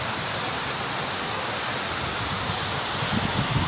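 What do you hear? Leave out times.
Thác Tình waterfall rushing: a steady, even noise of falling water.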